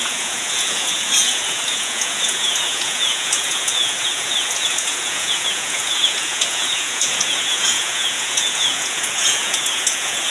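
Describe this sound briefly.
Heavy downpour, rain drumming steadily on a corrugated metal roof and on foliage with a dense crackle of individual drops.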